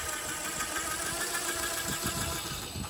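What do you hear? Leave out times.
RC4WD Trail Finder 2 scale rock crawler's electric motor and geared drivetrain whining steadily as it crawls slowly up a rock slab, with irregular low rumbles underneath.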